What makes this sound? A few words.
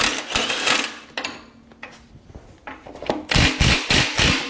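impact wrench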